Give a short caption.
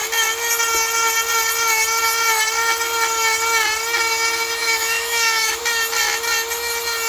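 Dremel 4300 rotary tool running at high speed with a Manpa cutter carving into Arbutus wood. The motor's whine wavers and dips in pitch as the cutter bites, with two spells of rapid pulsing.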